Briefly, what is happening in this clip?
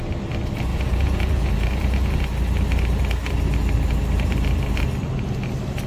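Inside the cab of a Mercedes Actros lorry on the move: a steady low rumble of the diesel engine and tyres on wet road.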